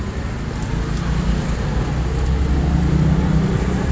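Steady roadside traffic rumble, with the low hum of running motor vehicles.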